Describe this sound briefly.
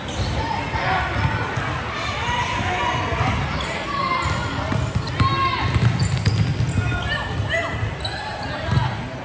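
A basketball being dribbled and bouncing on a hardwood gym court during play, with players' footfalls and scattered voices echoing in a large hall.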